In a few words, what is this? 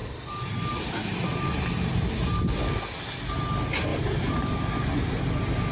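reversing alarm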